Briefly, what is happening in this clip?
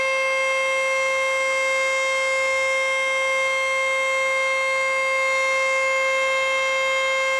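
ACA Screamer S-2 electromechanical warning siren sounding a full alert: one loud, steady siren tone held at a constant pitch.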